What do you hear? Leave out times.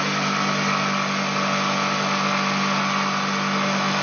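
Corded jigsaw starting up and cutting a handle opening through the top panel of a speaker box.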